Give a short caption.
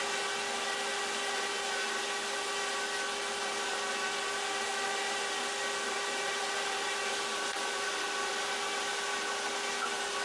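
A steady hum with several fixed tones over a faint hiss.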